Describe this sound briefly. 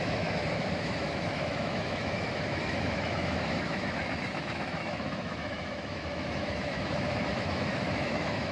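Freight cars of a long train rolling past at track speed: a steady rumble and rail noise from the wheels, with a steady tone running through it.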